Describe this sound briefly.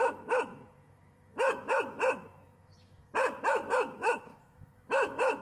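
A dog barking continuously in quick runs of two to five barks.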